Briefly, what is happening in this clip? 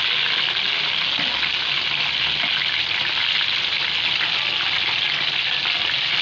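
Battered prawns deep-frying in a kadai of hot oil: a steady sizzle with faint crackles, while a slotted spoon turns them.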